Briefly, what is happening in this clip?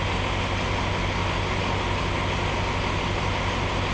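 Diesel train engine idling with a steady low hum while the train stands still.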